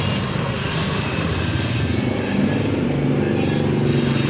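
A motor vehicle engine running steadily with a low hum, growing a little louder about halfway through.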